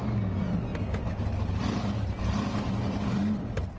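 Supercharged 454 big-block Chevy V8 (7.5 litres, 6-71 blower) running just after start-up, its low note rising and falling a little with light throttle.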